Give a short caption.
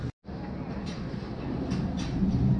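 Steady low rumble and hum of a supermarket's background: a level electrical hum beside refrigerated display cases and chest freezers, with a few faint clicks.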